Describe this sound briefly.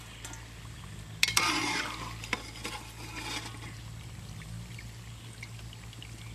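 Egg chops deep-frying in hot oil in a metal wok, a steady sizzle, with a slotted metal spoon stirring and scraping against the wok in several short clattering bursts, and oil dripping back into the pan as the spoon lifts the chops out.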